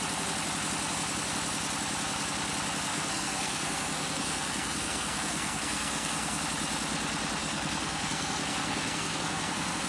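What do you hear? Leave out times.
A large band sawmill runs steadily as its blade cuts through a big log.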